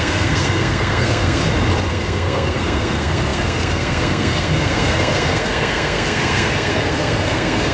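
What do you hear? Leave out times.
Container freight wagons rolling past close by, a steady rumble and clatter of wheels on rail.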